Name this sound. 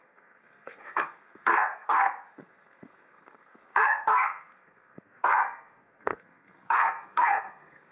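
dog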